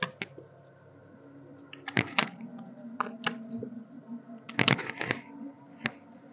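Scattered short clicks and taps from whiteboard markers being handled at the board, louder in two clusters about two and four and a half seconds in, over a faint steady hum.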